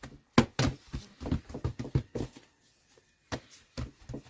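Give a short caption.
Hands patting, slapping and pressing soft bread dough on a floured cloth-covered table: an uneven run of soft slaps and taps.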